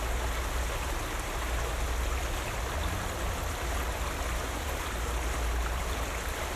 refrath, im letsch, holzbrücke, kleiner bach
abfahrt eines pkw, das plätschern des abfliessenden baches unter der brücke, morgendliche vögel udn mückenschwärme im sonnenlicht
soundmap nrw - social ambiences - sound in public spaces - in & outdoor nearfield recordings11:24